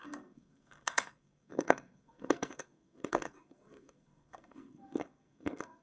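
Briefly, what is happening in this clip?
Slate pencil being chewed with the mouth closed.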